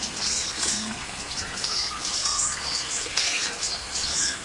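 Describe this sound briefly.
Wild forest birds calling, a busy run of short, high, repeated chirps, with a couple of brief louder flurries that fit wings fluttering and splashing as small birds bathe in a shallow pool.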